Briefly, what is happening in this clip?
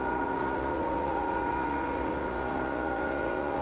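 The Erie Otters' arena goal horn sounding one long, steady multi-note blast. It is the horn that signals an Otters goal.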